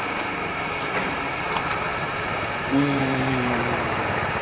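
Steady hum of vehicle engines running at a petrol pump. About three seconds in, one engine note comes up louder and slides down in pitch for about a second and a half before fading.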